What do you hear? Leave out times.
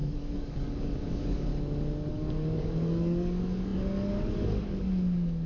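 Alfa Romeo 4C's turbocharged four-cylinder engine under way. Its note holds steady.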